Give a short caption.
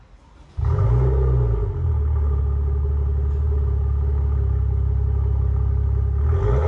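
Maserati Ghibli S's twin-turbo V6 heard at its exhaust tips.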